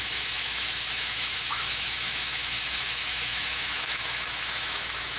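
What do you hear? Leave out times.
Bamboo shoots and chicken sizzling in a frying pan.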